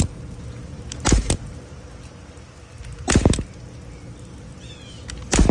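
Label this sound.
air pistol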